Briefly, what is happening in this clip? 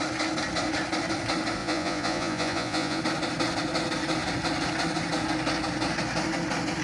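1913 Geiser Peerless Model R steam traction engine running, with a fast, even beat of exhaust and mechanical clatter over a steady tone.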